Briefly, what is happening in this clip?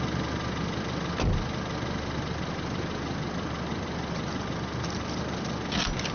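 A taxi's engine idling steadily in the street.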